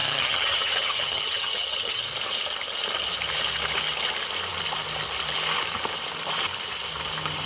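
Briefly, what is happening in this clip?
Small fish deep-frying in hot coconut oil in a wok.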